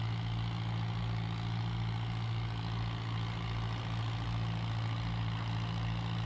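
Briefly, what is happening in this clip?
Farm tractor engine running at a steady speed, a low even drone.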